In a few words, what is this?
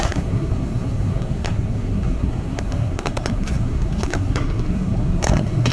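fishing hooks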